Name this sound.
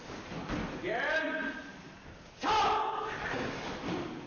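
kiai shout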